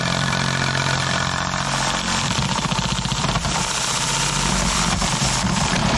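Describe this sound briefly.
Corded electric drill running a hole saw, cutting a hole through vinyl siding into the house wall from the outside.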